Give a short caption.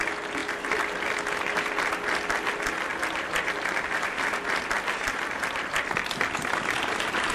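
Large crowd applauding, a dense steady clatter of clapping.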